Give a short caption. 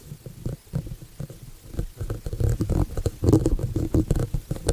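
Handling noise on a small camera's microphone.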